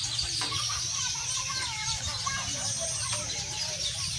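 A large flock of young broiler chickens calling together: a dense, unbroken chatter of high, short cheeps with a few lower clucks mixed in, over a steady low rumble.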